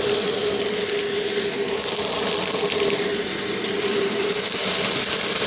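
Handheld vacuum cleaner running with a steady motor hum while its nozzle sucks up small beads, shells, sequins and glitter from a cardboard box. The debris rattles and crackles up the nozzle in bursts: at the start, again around the middle, and again from about four and a half seconds in.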